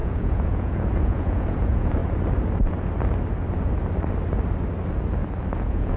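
Steady hiss and crackle of a worn 1930s optical film soundtrack, with one sharp thump a little under two and a half seconds in and a few faint clicks.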